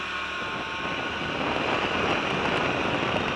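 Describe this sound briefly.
ATV engine running on a rough dirt trail, its pitch rising and falling with the throttle.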